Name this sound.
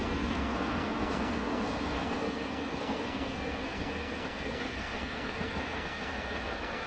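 train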